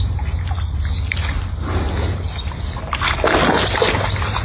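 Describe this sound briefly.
Warthog wallowing in a shallow mud puddle.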